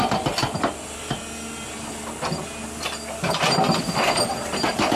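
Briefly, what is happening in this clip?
Hydraulic rock breaker on a Doosan 225LCA excavator hammering rock in rapid, even blows, with the excavator's engine running underneath.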